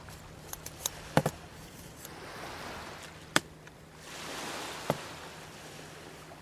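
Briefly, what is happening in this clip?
Surf washing on a beach in slow swells.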